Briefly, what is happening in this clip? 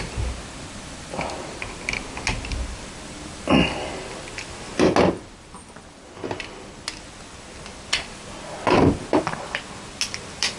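Metal hand tools clicking and clinking: a ring spanner working the connecting-rod cap nuts on a Triumph crankshaft.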